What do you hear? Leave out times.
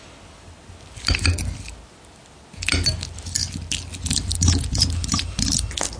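Metal spoons clinking.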